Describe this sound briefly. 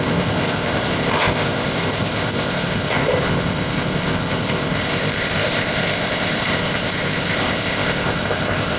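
Steady low kitchen hum.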